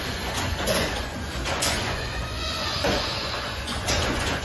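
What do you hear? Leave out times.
Garage door closing under its motorized opener: a steady low rumble of the drive with irregular clacks and rattles as the door rolls down its tracks.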